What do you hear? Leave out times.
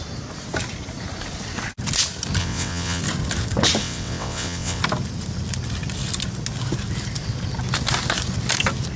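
Wood fire of sticks burning in the firing opening of a mud-brick kiln, crackling with irregular sharp pops, a few of them much louder than the rest.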